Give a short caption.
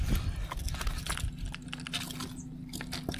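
Fishing reel winding in a cast lure: irregular small clicks and rattles over a low steady rumble.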